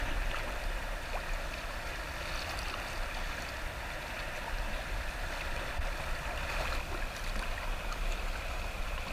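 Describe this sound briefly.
Kayak paddle strokes and river water washing and lapping against a plastic kayak hull, a steady wash of water broken by a few short splashes.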